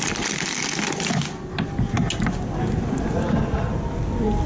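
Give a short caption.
A white USB charging cable being handled.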